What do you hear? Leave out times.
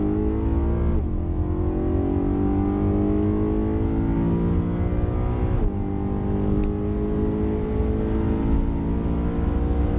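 BMW M3 E92's 4.0-litre V8 heard from inside the cabin under hard acceleration, revs climbing and dropping back with each quick gear change.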